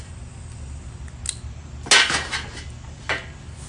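Plastic solar-panel cable connectors being pulled apart and handled over a metal folding chair: a few light clicks, then a sharp clack about two seconds in and a softer one about a second later.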